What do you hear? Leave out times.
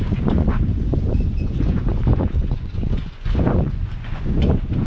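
Wind buffeting the camera microphone in a steady low rumble, with irregular crunching footsteps on dry desert gravel.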